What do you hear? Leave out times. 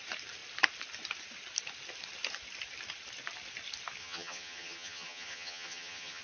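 Steady rain falling, with many separate drops tapping close by and a couple of louder taps, over shallow muddy runoff water running across dead leaves.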